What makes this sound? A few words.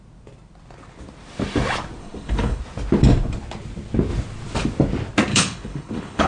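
handling noise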